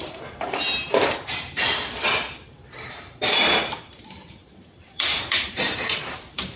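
Irregular metallic clinks and knocks of hand tools and engine parts being handled during diesel engine assembly, the loudest about three seconds in.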